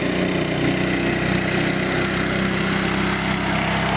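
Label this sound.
small engine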